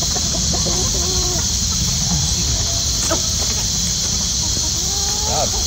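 Chickens clucking, with several short, faint calls that rise and fall in pitch as the flock is chased about.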